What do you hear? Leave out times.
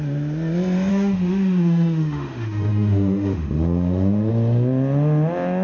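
Rally car engine working through a hairpin: the revs rise.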